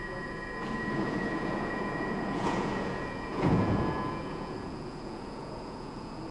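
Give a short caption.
Stockholm metro train pulling out of an underground station.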